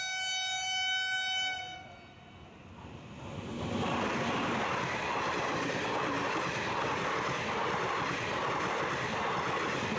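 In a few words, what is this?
train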